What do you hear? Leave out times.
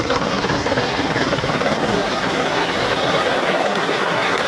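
HM Coastguard search-and-rescue helicopter flying low overhead, its rotors and turbine engines loud and steady.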